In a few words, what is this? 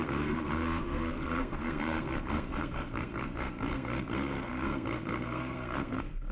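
ATV engine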